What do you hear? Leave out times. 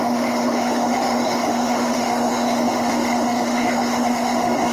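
Aquarium filtration equipment running steadily: a pump motor's constant hum under an even hiss of moving water.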